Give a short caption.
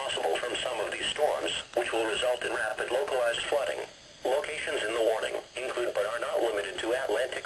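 A weather radio broadcast: a voice reading out a severe weather warning through a small radio speaker. It sounds thin, with almost no bass and a steady hiss behind it.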